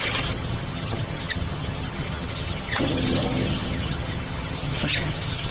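Steady, high-pitched chorus of crickets. A faint murmured voice comes in briefly about halfway through.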